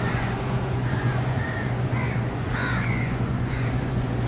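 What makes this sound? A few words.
crow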